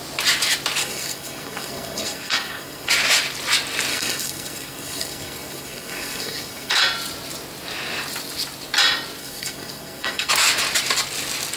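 Gloved hands breaking up raw ground beef into a large mixing bowl: irregular handling and scraping sounds with sharp clicks and knocks against the bowl, the loudest about six and a half and eight and a half seconds in.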